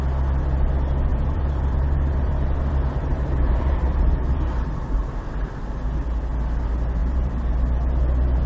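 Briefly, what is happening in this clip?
Car engine and tyre noise heard from inside the cabin while driving on a city street: a steady low drone that dips briefly a few times.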